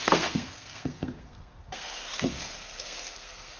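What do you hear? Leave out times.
Large zucchini leaves rustling as a hand parts them, with scattered knocks.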